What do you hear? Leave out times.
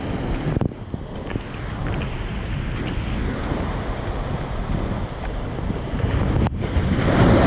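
Ocean surf washing against a rocky seawall, with wind buffeting the microphone.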